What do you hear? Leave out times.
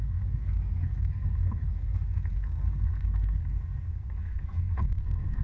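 Low, steady rumble of a fishing boat under way, its motor running with the rush of water against the hull, and a few faint knocks.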